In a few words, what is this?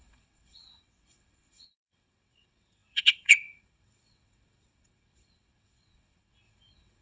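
bulbul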